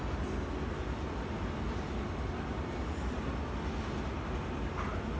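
Steady low rumbling background noise with a hiss above it and no distinct events.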